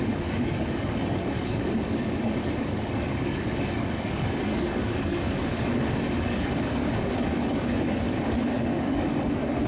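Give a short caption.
Passenger train coaches rolling past at speed: a steady rumble of steel wheels on rail with a clickety-clack over the rail joints.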